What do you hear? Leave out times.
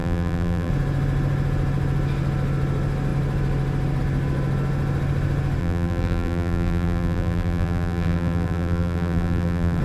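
A heavy vehicle running with a steady low hum.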